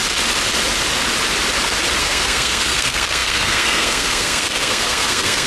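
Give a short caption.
Waterfall: water pouring and splashing steadily, an even, bright rush with no breaks.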